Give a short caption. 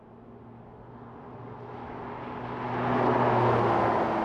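Sports car engine revving hard, its pitch climbing and dropping with gear changes.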